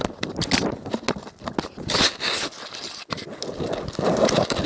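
Close crunching of snow and rubbing of jacket fabric against an action camera, with irregular sharp knocks and scrapes.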